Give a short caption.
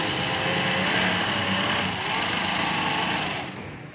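Juki DDL-5550 industrial lockstitch sewing machine running at speed, sewing a test seam to check its freshly set hook (shuttle) timing.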